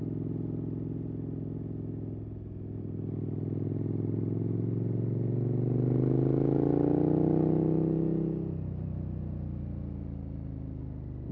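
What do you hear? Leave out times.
KTM 1290 Super Adventure S's V-twin engine through a Wings aftermarket exhaust, under way on the road.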